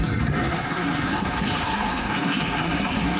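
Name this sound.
steam locomotive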